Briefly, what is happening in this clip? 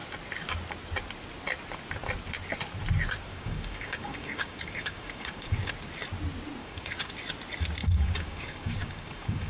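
Domestic cat eating raw meat from a plastic bowl.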